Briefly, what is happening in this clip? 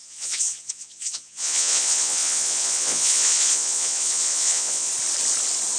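Water on a kayak hull.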